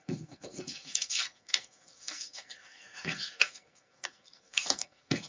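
Paper and card stock being handled: a string of short, light rustles and scrapes as die-cut paper pieces are picked up and laid on a card.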